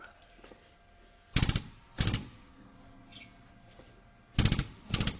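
Hydraulic shop press being worked to force a ball bearing into the end of a steel shaft, pressing a recess. It gives four short bursts of rapid mechanical clattering, in two pairs about half a second apart.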